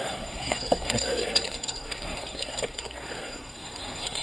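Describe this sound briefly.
Carabiners and quickdraws on a climbing harness clinking in scattered sharp clicks, among rustling and scuffing from the climber's movements on the rock.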